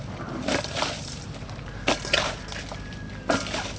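Salted spring onions being squeezed and wrung by hand in a stainless steel bowl to press out their juice: wet squeezing sounds in several short bursts.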